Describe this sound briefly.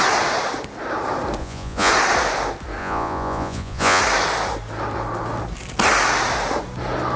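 A man breathing hard during a set of dumbbell upright rows.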